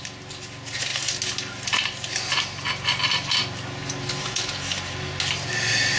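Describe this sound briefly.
Steel lathe parts (gears, pins and shafts) clinking and tapping against the cast-iron Boxford lathe apron housing as they are fitted by hand, in irregular sharp metallic clicks.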